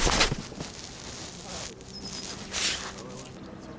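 Clothing brushing and rubbing against a chest-mounted camera's microphone: a loud brush at the start, softer rustling after it, and another brush about three seconds in.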